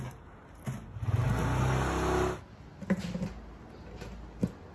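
Chunks of stem tipped from a metal strainer into a bamboo steamer basket, a loud rustling clatter lasting about a second and a half. Then an aluminium steamer lid is set down with a short metallic clank, followed by a single sharp tick.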